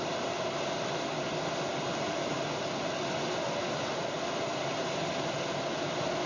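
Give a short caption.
A steel coil-processing line with a cluster roll leveler running.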